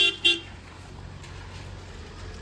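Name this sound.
vehicle horn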